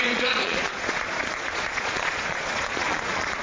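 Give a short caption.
An audience clapping steadily throughout.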